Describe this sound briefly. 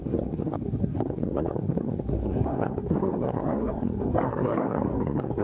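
Wind buffeting the microphone: a loud, uneven rumble that never lets up.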